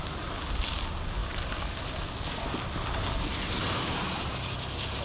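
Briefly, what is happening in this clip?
Wind buffeting the microphone with a steady rumble, over the low running sound of a 2014 Range Rover Sport crawling slowly over rock slabs.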